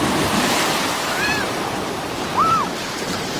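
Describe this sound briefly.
Small waves breaking and washing up a shingle beach in a steady hiss that swells and eases.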